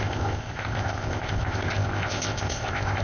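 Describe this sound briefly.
Water boiling in a stainless steel saucepan of leafy greens while wooden chopsticks stir them. A few light clicks of the chopsticks against the pot are heard now and then.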